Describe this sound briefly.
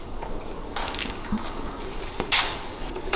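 Nylon zip ties being pulled tight around a hydraulic brake line, heard as a series of short ratcheting zips.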